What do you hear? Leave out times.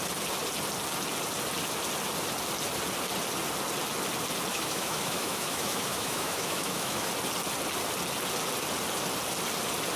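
Steady rain: an even hiss of falling rain with scattered sharper drop ticks, unchanging in level.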